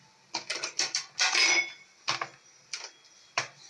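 Wooden rolling pin knocking and rattling against a wooden rolling board while paratha dough is rolled out: a quick run of clacks starting about half a second in, then a few single knocks spaced well apart.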